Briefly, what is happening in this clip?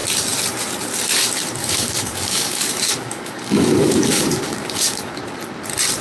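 Sarees rustling and crinkling as they are handled and smoothed out flat on a table, in a string of short scrapes.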